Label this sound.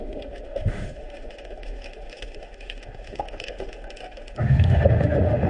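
scuba bubbles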